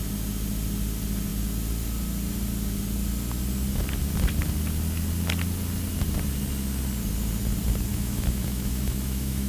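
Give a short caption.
A car engine running as the vehicle drives along, its pitch rising and falling with speed, with a faint high whine above it.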